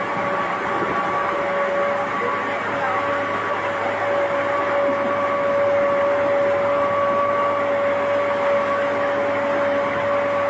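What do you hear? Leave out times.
A fire truck's machinery gives a steady high-pitched whine, holding one pitch.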